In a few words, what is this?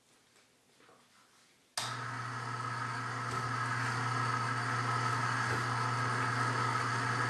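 electric hoist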